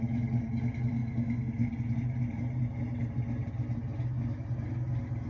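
A 1969 Plymouth Barracuda Formula S's original 383 big-block V8 idling steadily through its dual exhaust.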